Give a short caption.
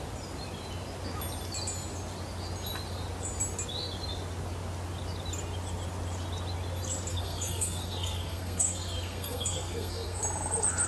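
A hanging sculpture of dozens of keys on strings, clinking and tinkling against each other like a wind chime.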